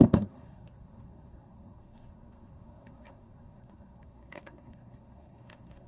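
Side cutters set down on the table with a thump about half a second in, then a few small scraping clicks as a screwdriver tip picks glue and glass shards off an LED lamp's base.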